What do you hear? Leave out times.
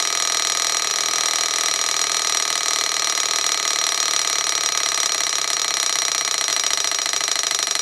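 Miniature Ringbom free-displacer Stirling engine running fast. Its floating displacer taps against its stops so rapidly that the taps merge into a steady metallic rattle.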